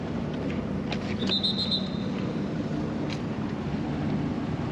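Steady road-traffic hum with a few sharp clicks, and a brief high-pitched chirp about one and a half seconds in.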